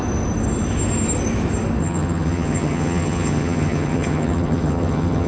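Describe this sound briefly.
Steady low rumble of city traffic and idling buses.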